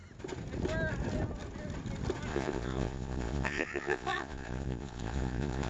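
Steady low rumble of wind buffeting the microphone and tyres rolling over bumpy grass as an e-bike rides along, with brief laughter near the end.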